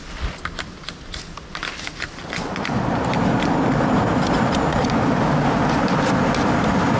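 Sharp cracks and crackles as a leafy bamboo stalk is snapped and stripped. About two and a half seconds in, a steady rushing noise of a river takes over, with occasional light clicks of a machete blade working along a bamboo pole.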